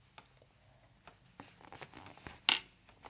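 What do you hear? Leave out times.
Hands working the neck of a man lying face up on a chiropractic table: soft rustling of the paper headrest cover and small clicks.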